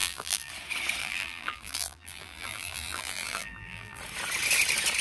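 A small RC rock crawler crawling up bare granite, with scattered clicks and scuffs of its tyres and the rock underfoot, over an even outdoor hiss.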